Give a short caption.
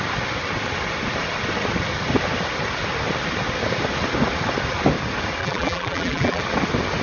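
Vehicle cruising along a highway at speed: steady engine and road noise, with wind gusting irregularly on the microphone.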